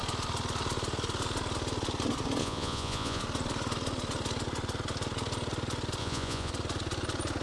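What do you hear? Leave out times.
Dirt bike engine running steadily while the bike is ridden along a rough dirt trail, heard from a camera on the bike. Knocks and rattles from the trail break in now and then.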